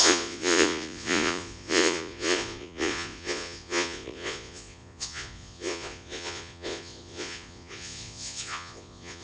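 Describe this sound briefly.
Crunching and chewing of blue Takis rolled corn tortilla chips, bitten off and chewed in three spells of rapid, sharp crunches.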